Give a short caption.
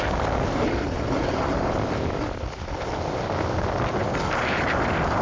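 Wind noise buffeting a phone's microphone while skiing downhill, mixed with skis scraping and hissing over the snow; it swells louder a few times.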